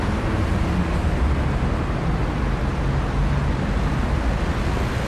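Steady distant city traffic ambience: an even rushing hum with no distinct events.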